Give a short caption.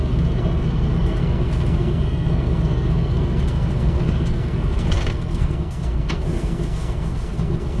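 Mitsubishi Fuso Aero Star city bus (KL-MP35JM) on the move, its diesel engine running steadily under way, with a few short clicks and rattles from the body.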